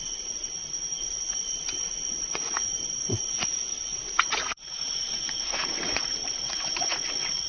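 Steady chorus of insects sounding in several high, unbroken tones, with scattered small clicks and rustles over it. The sound drops out for an instant about four seconds in.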